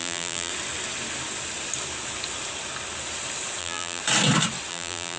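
Bondas deep-frying in hot oil in a steel pan, a faint steady sizzle, with a metal slotted spatula scraping against the pan twice: a loud scrape about four seconds in and a softer one near the end.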